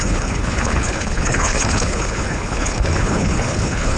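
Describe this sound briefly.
Mountain bike running fast down a dirt trail: a steady tyre rumble over the ground, with many sharp knocks and rattles as it hits bumps, and wind buffeting the microphone.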